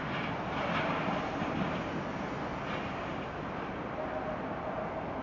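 Airbus A319-132 on short final, its IAE V2500 turbofan engines giving a steady jet roar at approach power. A faint steady whine comes in about two-thirds of the way through.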